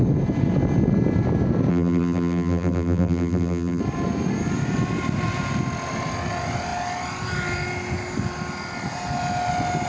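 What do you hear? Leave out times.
Radio-controlled Align T-REX 450 Sport electric helicopter in flight: a steady whine from its motor and gears over a dense rotor noise.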